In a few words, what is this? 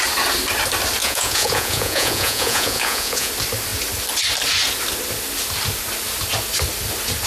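room noise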